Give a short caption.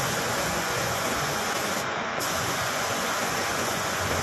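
Steady hiss of compressed air through a gravity-feed paint spray gun spraying black paint onto a car door.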